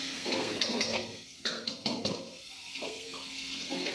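Steel ladle knocking and scraping against an iron wok as mixed vegetables are stir-fried, with a quick run of sharp metal clanks about one and a half seconds in.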